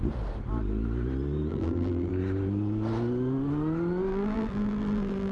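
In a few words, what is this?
motorcycle engine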